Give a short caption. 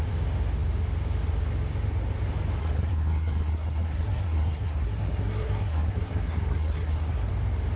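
Engines of a 2000 Ilver 34 Thesi motor cruiser running steadily under way, a continuous low drone, with wind noise over the microphone.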